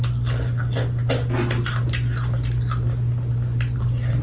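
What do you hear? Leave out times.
Close-up chewing of crunchy spicy tortilla chips.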